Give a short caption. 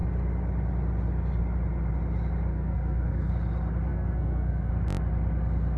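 A fishing trawler's diesel engine running steadily, a low, even drone heard on deck.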